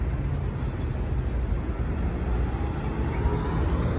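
Steady low rumble of street traffic, with a city bus and cars idling and moving at a railroad crossing.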